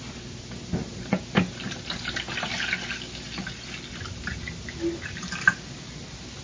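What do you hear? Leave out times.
Water poured from a plastic jug into the clear top basin of a homemade Heron's fountain: a faint trickle and splashing, with scattered drips and light knocks of plastic.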